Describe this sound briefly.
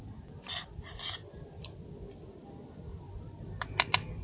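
A spoon scraping and clinking on a plate while eating: a few short scrapes.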